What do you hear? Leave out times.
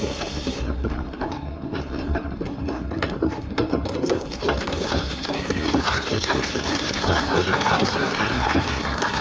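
Bosch front-loading washing machine in its wash cycle: the drum turning, laundry sloshing and splashing through soapy water.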